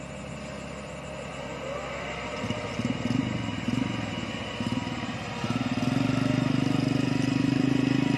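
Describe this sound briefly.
Rice combine harvester engine running.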